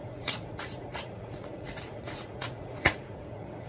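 A deck of tarot cards being handled and shuffled by hand: a string of soft, quick card clicks, the loudest one about three seconds in.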